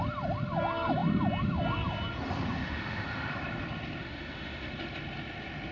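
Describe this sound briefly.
Fire engine siren in a fast rising-and-falling yelp, growing louder.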